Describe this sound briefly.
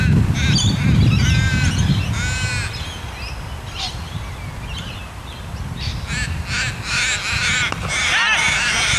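Birds calling repeatedly in short, rising-and-falling calls, with wind rumbling on the microphone in gusts.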